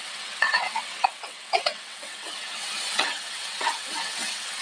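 Chopped tomatoes sizzling as they fry in spiced onion paste in a nonstick kadai, while a wooden spatula stirs them, with scattered knocks and scrapes of the spatula against the pan over a steady hiss.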